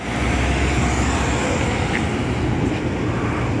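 Distant road traffic, a steady low hum. A deeper rumble underneath eases off about one and a half seconds in.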